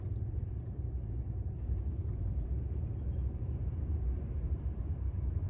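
Steady low rumble of a heavy truck's engine and tyre-and-road noise, heard from inside the cab while driving on the motorway.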